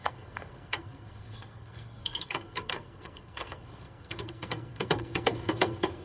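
Metal clicks and taps of a hand wrench working on the tensioner pulley bolt of a Chevy 4.3 V6. There are a few scattered clicks at first, then a quick run of clicks over the last two seconds or so.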